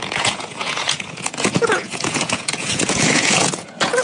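Plastic chocolate-bar wrappers crinkling and rustling as the bars are handled and moved about, in short irregular crackles, loudest a little past two and a half seconds in.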